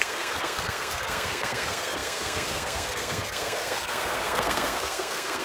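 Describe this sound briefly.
Steady rush of sea water in a concrete seawall channel mixed with wind, with an uneven low rumble.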